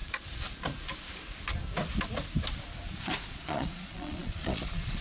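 Rice sheaves being beaten by hand against a wooden threshing rack to knock the grain loose: irregular knocks, two or three a second, with one harder knock about three-quarters of the way through.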